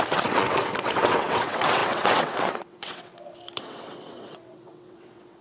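Charcoal poured out of a bag in a dense clattering rattle that lasts about three seconds. It is followed by a few clicks and a short hiss from a lighter as a fire starter is lit.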